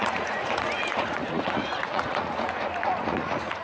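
Football stadium crowd: steady murmur with scattered, irregular claps and a few raised voices.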